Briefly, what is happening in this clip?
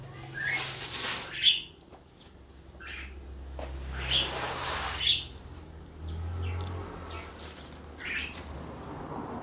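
Small birds chirping.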